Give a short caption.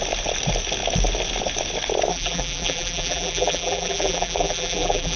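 Underwater ambient noise picked up through an action camera's waterproof housing: a steady crackling, bubbling wash of water.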